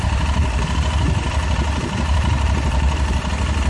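Aprilia Tuareg 660's parallel-twin engine idling steadily while the bike stands still.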